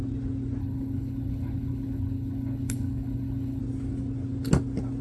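Steady low electrical-sounding hum, with a few small clicks from hand cutters trimming a plastic coupler part: a faint click about three seconds in and a sharper one near the end.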